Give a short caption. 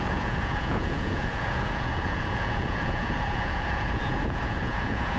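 Steady wind noise buffeting the microphone of a camera on a road bike descending at speed, a loud, even rumble.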